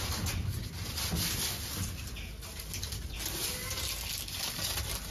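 Hot oil sizzling with a constant fine crackle, as battered chillies or eggs deep-fry for bajji.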